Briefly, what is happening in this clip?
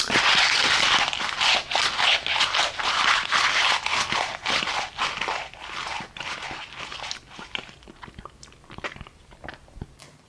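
Small cardboard box being torn open and a squeeze tube pulled out of it.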